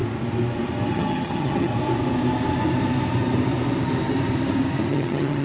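Sydney Trains B-set (Waratah Series 2) double-deck electric train pulling away past the platform, a steady rolling rumble with a faint whine held over it.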